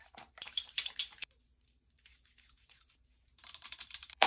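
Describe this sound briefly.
Close-up skincare handling sounds: clicks and taps of product containers, with rubbing and patting of hands on skin, in short irregular bursts.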